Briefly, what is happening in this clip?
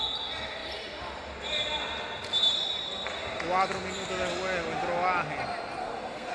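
Sounds of a basketball game in a gym: the ball bouncing on the court and voices shouting, echoing in the large hall.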